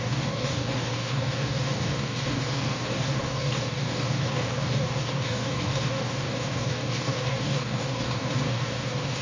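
Metal lathe running with hex bar stock spinning in its collet chuck while the end is faced off: a steady machine whir over a low hum.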